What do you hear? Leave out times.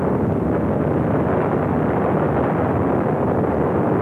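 Saturn IB rocket's eight H-1 first-stage engines at liftoff: a loud, steady, unbroken rumble that holds the same level throughout.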